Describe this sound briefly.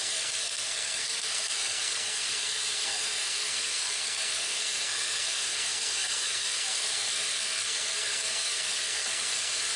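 Canned tuna and tomatoes sizzling steadily in oil in a metal wok.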